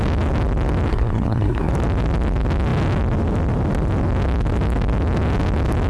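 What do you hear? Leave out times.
Strong wind buffeting the eagle-nest camera's microphone: a loud, steady, deep rumble with faint scattered ticks through it.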